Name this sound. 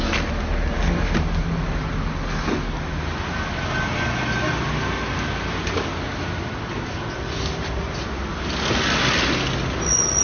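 metal bolts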